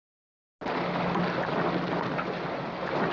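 Silence for about a second, then the steady wash of wind and sea heard on the deck of a boat, with a faint low hum and a few light knocks.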